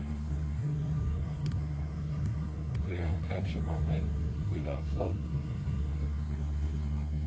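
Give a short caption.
BMW M3 with a catless downpipe and Valvetronic exhaust idling as a steady low drone, with people talking faintly in the background.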